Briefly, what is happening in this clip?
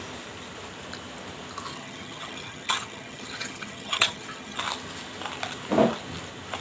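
Mouth crunching and chewing of slate-pencil powder mixed with banslochan, eaten from a glass bowl.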